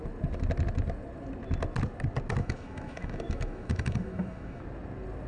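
Typing on a computer keyboard: irregular keystroke clicks with a couple of louder taps about two seconds in, stopping about four seconds in.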